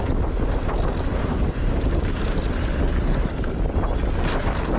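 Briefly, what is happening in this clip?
Wind buffeting the microphone during a fast mountain-bike descent on a dirt trail, with a steady low rush and many short rattling clicks and knocks from the bike.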